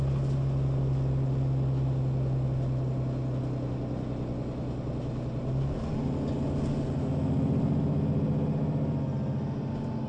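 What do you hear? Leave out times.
Mercedes-Benz O 530 Citaro city bus engine running on its route.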